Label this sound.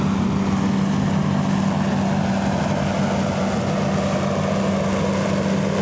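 industrial machine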